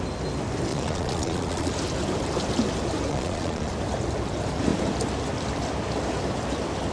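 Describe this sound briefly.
Water churned up by a passing large container ship's hull, its bow wave and propeller wash: a steady rushing, splashing sound.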